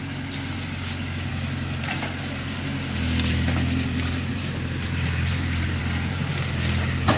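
Diesel farm tractor engine running steadily, getting louder about three seconds in, with a single sharp knock near the end.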